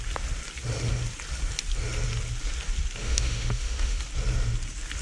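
Mountain bike riding down a wet trail: a steady low rumble that swells and fades about once a second, with scattered clicks and rattles from the bike.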